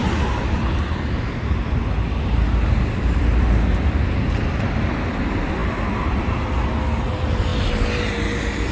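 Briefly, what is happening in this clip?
Road traffic going by: a steady rumble of cars and buses.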